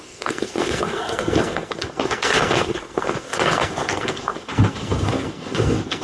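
Plastic zip-mesh storage bags holding diamond-painting canvases being handled and packed away: irregular rustling and crinkling with several light knocks.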